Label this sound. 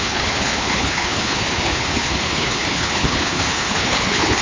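waterfall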